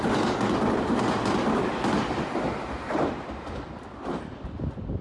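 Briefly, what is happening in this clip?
JR Kyushu 787-series electric limited express train passing close by at speed without stopping: a loud rush of wheels on rail with repeated clacks over the rail joints.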